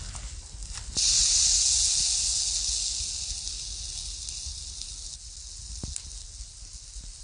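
Fish and chicken skewers sizzling over charcoal on a grill: a high hiss that swells about a second in and eases off after a few seconds, with a few sharp pops.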